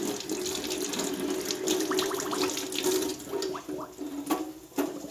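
Kitchen tap running into a stainless steel sink as green onion stalks are rinsed by hand under the stream, with irregular splashes and small knocks.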